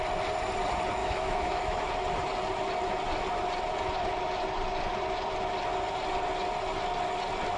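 TV-4 benchtop screw-cutting lathe running under power, its gear train giving a steady multi-tone whine over a continuous mechanical rattle.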